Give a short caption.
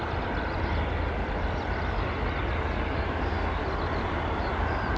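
Airbus A321neo jet engines running at taxi power as the airliner rolls along the taxiway, a steady, even rushing noise with a low rumble underneath.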